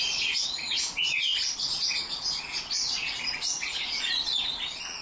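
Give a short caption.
Several pet birds chirping and calling in many short, overlapping notes, with a thin steady high tone underneath for most of the time.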